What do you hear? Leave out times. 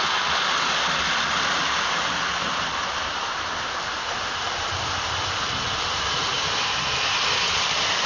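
O-gauge model train of Lionel 0-6-0 switcher locomotives and an MTH rotary snowplow running around a floor track loop.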